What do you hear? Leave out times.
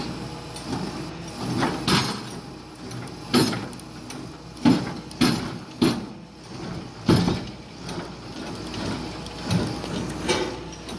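Tilt-and-load flatbed tow truck pulling a 20 ft steel shipping container up onto its tilted bed: the truck's engine and winch run steadily under frequent clanks and bangs of steel on steel.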